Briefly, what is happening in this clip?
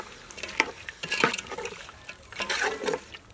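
Large metal spoon stirring chicken pieces in broth in a big metal cooking pot, with irregular scrapes and clinks of the spoon against the pot.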